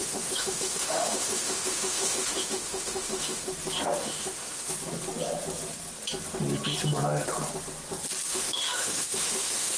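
Sliced onions sizzling in hot ghee in a small kadai, stirred with a kitchen knife whose blade scrapes and clicks against the pan now and then. The onions are being sautéed on a lowered flame until they brown.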